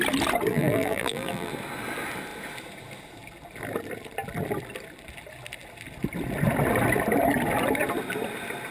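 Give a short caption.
Scuba regulator breathing underwater.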